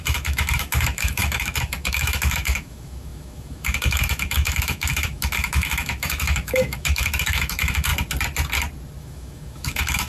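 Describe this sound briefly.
Keychron Q3 Pro mechanical keyboard with brown (tactile) switches being typed on fast.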